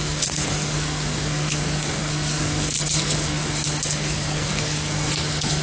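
Steady static hiss with a low hum, broken by irregular sharp crackles and clicks. This is the sound track of a scrambled analog pay-TV channel as recorded on VHS tape, with no intelligible audio.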